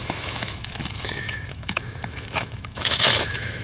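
Rustling and crunching of brush and loose rock as someone moves in close to a rock outcrop, with a few small clicks and one louder scrape about two and a half seconds in.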